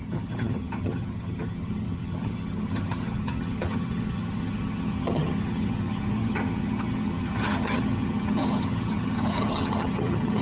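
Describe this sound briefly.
McNeilus rear-loader garbage truck's engine idling.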